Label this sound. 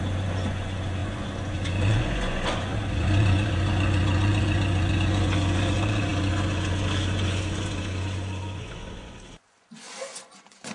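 truck engine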